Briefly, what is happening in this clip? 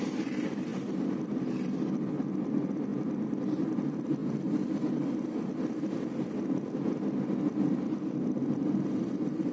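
Steady drone of engine and tyre noise heard from inside a vehicle driving on a wet highway.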